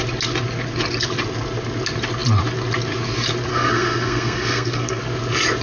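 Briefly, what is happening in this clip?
Close-up eating sounds: slurping noodles and wet chewing, with scattered short clicks and smacks, over a steady low hum and the bubbling of simmering hot pot broth.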